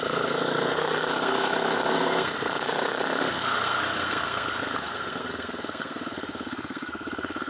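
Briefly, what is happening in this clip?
Dirt bike engine running under way, its pitch rising and falling as the throttle opens and closes.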